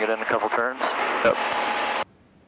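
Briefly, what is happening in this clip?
Voices coming over the aircraft's VHF radio into the headsets in clipped transmissions that cut in and out abruptly.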